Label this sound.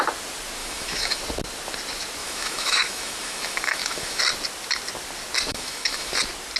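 wire connectors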